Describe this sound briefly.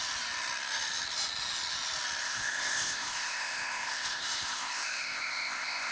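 Angle grinder with a cutting disc cutting through a rusty steel H-beam: a loud, steady high whine and grinding hiss, its pitch wavering a little as the disc bites into the steel.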